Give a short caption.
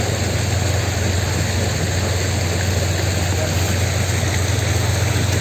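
Steady outdoor background noise: a constant low hum under a faint hiss, with no distinct events.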